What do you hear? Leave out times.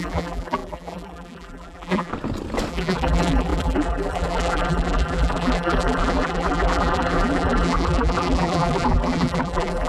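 Mountain bike riding a rough, rocky trail.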